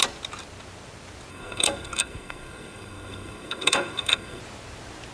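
Hand staple gun firing three times, about two seconds apart, driving T50 staples through outdoor carpet into a wooden boat-trailer bunk. Each shot is a sharp snap followed by a fainter click.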